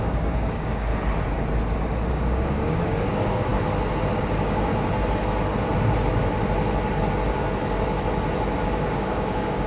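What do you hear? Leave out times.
Trabant 601's air-cooled two-stroke twin engine running steadily while driving, heard from inside the cabin with road noise.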